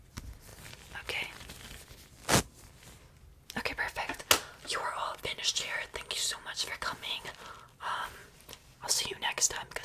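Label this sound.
whispering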